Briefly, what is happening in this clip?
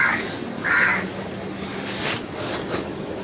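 A crow cawing.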